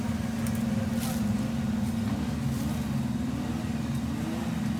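Offroad 4x4 vehicle's engine running steadily at an even speed.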